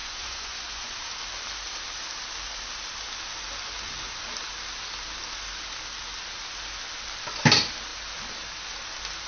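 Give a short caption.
Vegetables and sauce sizzling steadily in a nonstick frying pan over a high gas flame.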